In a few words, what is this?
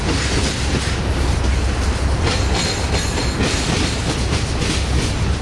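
freight train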